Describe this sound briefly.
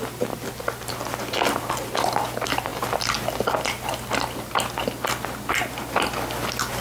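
Close-up eating sounds of a cream-filled, flaky pastry: crisp bites and chewing, a run of short irregular crunches with some louder than others.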